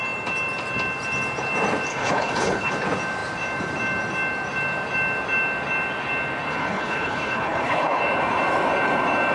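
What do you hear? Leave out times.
Railroad crossing warning bells ring steadily in an even pulse while a light rail train passes over the crossing.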